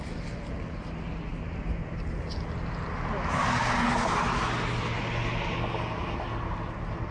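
Road traffic: a vehicle passes, its noise swelling to a peak about three and a half seconds in and then fading, over a steady low hum.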